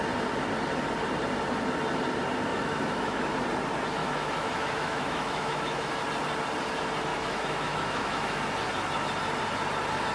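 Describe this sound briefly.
2008 Tesflex 250 eight-colour flexo label printing press running in production: a loud, steady mechanical din with several steady humming tones and no change over the whole stretch.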